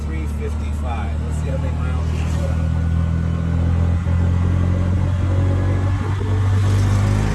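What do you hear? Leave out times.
Tuk tuk's small engine running under way, heard from inside the passenger cab.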